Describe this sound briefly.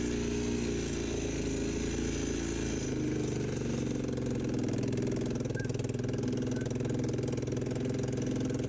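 ATV engine running while the quad is ridden over grass and a dirt track, its pitch rising and falling gently with the throttle.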